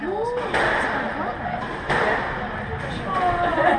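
Squash ball hit by rackets and smacking off the court walls during a rally, two sharp loud hits about a second apart with the court ringing after each.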